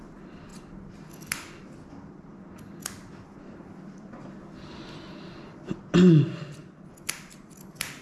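Curved grooming scissors snipping fur around a schnauzer's paw: a few sharp, separate snips over a low steady hum. About six seconds in comes the loudest sound, a short vocal sound that falls in pitch.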